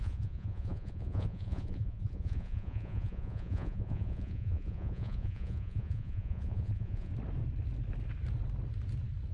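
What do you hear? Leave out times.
Heavy wind buffeting on the microphone of a mountain bike speeding down a rocky dirt trail. Frequent sharp clicks and rattles come from the bike jolting over rocks and ruts.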